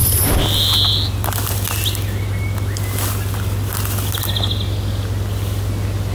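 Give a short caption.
Woodland ambience: birds chirping in short scattered calls, with a few sharp snaps and clicks.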